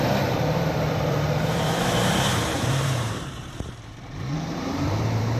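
Opel Frontera's engine revving under load as the 4x4 works through deep mud. The revs ease off for about a second past the middle, then climb again.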